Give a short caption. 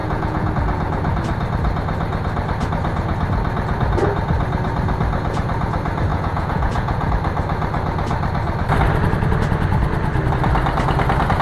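Engine of a Matsumoto MCT-35 H1 crawler mini tractor running steadily with a rapid, even pulse as the machine is driven on its rubber tracks.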